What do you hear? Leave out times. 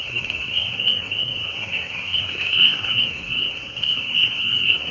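Night chorus of many frogs: short, high-pitched calls overlapping in a continuous din.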